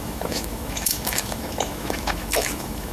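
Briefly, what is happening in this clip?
Close-miked eating of instant noodles: wet chewing with a run of short, sharp mouth clicks and smacks, several of them louder than the rest.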